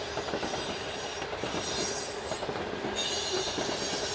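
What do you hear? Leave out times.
Loaded covered hopper cars of a grain freight train rolling past: a steady rumble and clatter of steel wheels on the rails.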